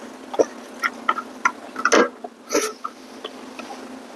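Eating sounds of people eating rice and fresh greens by hand: wet chewing and mouth clicks, heard as scattered short ticks, with one louder burst about two seconds in.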